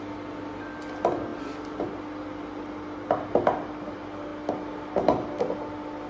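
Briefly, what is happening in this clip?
Scattered clicks, taps and knocks of a plastic formula container, its lid and scoop, and a baby bottle being handled on a glass-topped counter while powdered infant formula is measured out. A steady low hum runs underneath.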